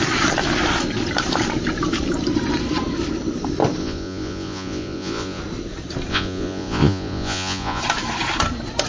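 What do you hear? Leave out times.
Palm nut juice poured from an aluminium pot into plastic bowls.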